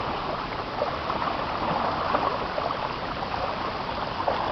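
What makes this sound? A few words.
lake waves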